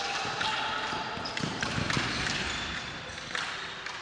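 Ball hockey play on a concrete arena floor: repeated clacks of sticks and the ball striking the floor and boards, echoing in the large hall, with players' voices in the background.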